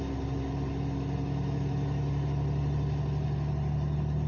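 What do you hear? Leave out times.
Car engine and exhaust running loud and steady while driving, the exhaust flex pipe burst so the exhaust runs almost straight through.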